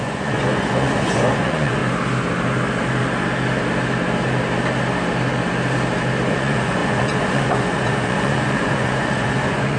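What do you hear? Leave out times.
A steady low mechanical hum with a constant drone, unchanging throughout.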